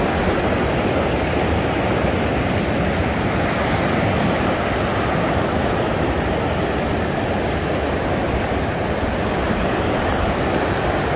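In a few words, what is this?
stream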